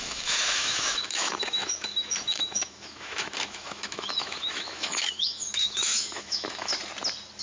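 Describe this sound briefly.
Repeated sharp metal clinks and clacks as the panels of a folding steel Firebox stove are unfolded and fitted together, with birds chirping between them.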